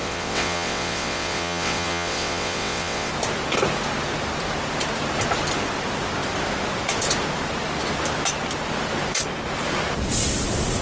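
Scattered clicks and snaps of a tyre lever and hands on the rim and spokes of an electric-assist bicycle's rear wheel, while a stiff e-bike tyre is levered over the rim. The sharpest snap comes about nine seconds in, followed by a short hiss.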